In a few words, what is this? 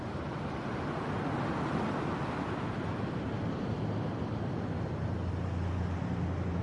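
ambient noise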